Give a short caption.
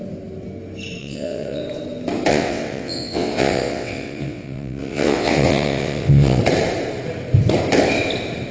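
Squash rally.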